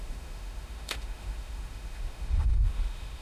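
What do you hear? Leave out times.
Handling noise from a spinning rod and reel under low wind rumble on the microphone.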